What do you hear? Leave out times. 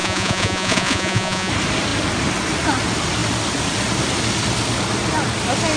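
Waterfall pouring into a pool, a steady rushing splash, with people's voices murmuring behind it.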